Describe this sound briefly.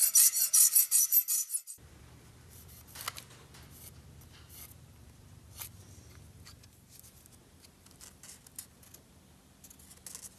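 Handheld rotary tool cutting a slot in a stainless steel ruler.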